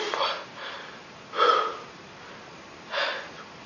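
A person's heavy breathing in three short gasps, each about a second and a half apart, as he recovers from a mouthful of ground cinnamon.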